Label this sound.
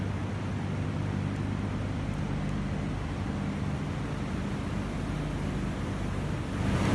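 factory machinery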